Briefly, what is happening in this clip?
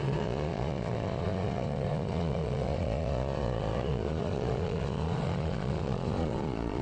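Pitbike engine ridden hard, its revs climbing and falling over and over as it accelerates and slows, with several brief sharp breaks in the sound.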